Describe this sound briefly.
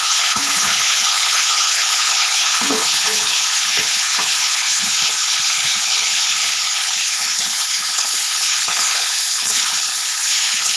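Chopped Malabar spinach leaves and stems sizzling loudly in hot oil in a steel kadai, with the clicks and scrapes of a steel spatula on the pan as they are stirred.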